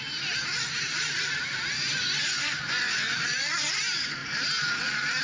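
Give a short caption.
Several nitro RC buggy engines running at race speed, a high-pitched whine that keeps rising and falling as they rev and back off.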